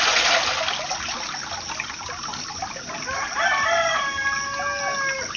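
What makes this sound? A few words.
pouring water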